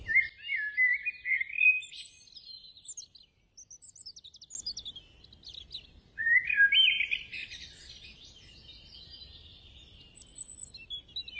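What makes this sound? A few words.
bird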